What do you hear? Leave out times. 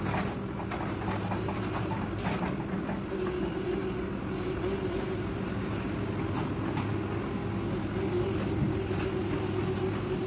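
Excavator's diesel engine running steadily under load as it works its way onto a low-bed trailer, with a few sharp knocks scattered through.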